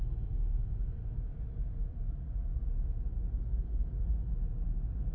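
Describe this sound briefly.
Steady low vehicle rumble heard from inside a car's cabin.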